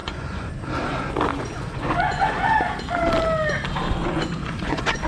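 Roosters crowing, several long crows one after another, each holding its pitch and then dropping off at the end.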